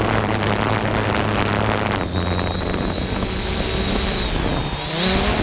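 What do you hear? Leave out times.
3DR Solo quadcopter's electric motors and propellers humming steadily in flight, with wind noise on the microphone.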